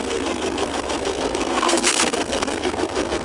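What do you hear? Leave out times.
A sailboat's engine running steadily with a fast, even throb.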